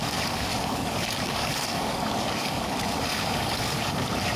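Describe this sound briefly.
Steady outdoor rushing of wind, with irregular brief gusts buffeting the microphone.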